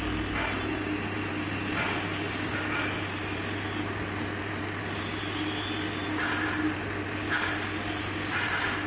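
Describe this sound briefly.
Stick (SMAW) welding arc on a steel vessel seam, crackling steadily.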